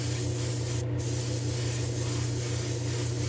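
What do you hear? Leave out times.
Airbrush spraying paint onto a small diecast car body: a steady hiss that breaks off briefly a few times as the trigger is let up. A steady low hum runs underneath.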